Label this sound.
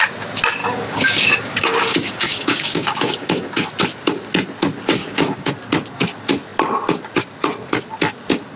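mortar and pestle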